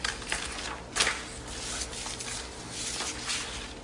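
Scissors cutting around a circle in a sheet of paper, with the paper rustling: a run of soft snips and crinkles, one louder about a second in.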